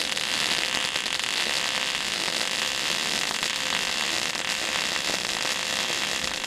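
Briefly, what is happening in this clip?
MIG welding arc from an Eastwood MIG 250 running .025 wire with 75/25 argon-CO2 shielding gas at about 18 volts, sounding as a steady, even crackle throughout a vertical-up weave weld on steel.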